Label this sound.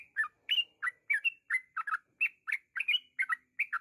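bulbul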